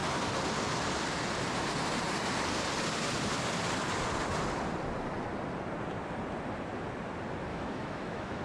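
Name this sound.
ocean surf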